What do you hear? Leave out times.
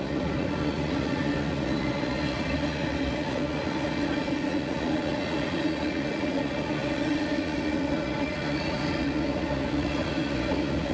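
Freight train's covered hopper cars rolling past at a steady pace: a continuous rumble of steel wheels on the rails, with a faint steady hum running under it.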